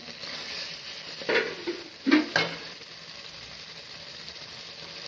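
Chicken masala sizzling steadily as it fries in a pan while being stirred, with three louder stirring strokes in the middle.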